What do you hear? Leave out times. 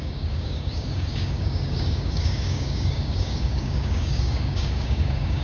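Birds chirping and twittering in the surrounding trees, many short high calls, over a low steady rumble.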